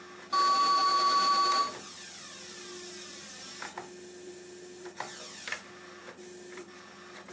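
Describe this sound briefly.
Korg G3 guitar multi-effects pedal output through an amplifier as its buttons are pressed.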